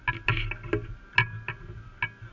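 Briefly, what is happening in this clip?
Rumbling wind and handling noise on a camera mic mounted on marching tenor drums, with the band's held brass notes in the background and scattered sharp clicks of sticks and hardware.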